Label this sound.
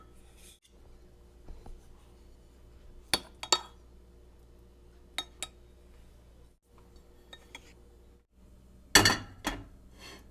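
immersion blender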